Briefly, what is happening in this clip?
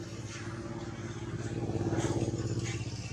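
A motor engine running steadily with a low hum.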